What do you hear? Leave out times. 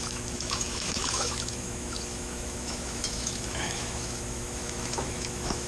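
Light water splashing and trickling beside a small boat, with scattered small clicks, over a steady low hum.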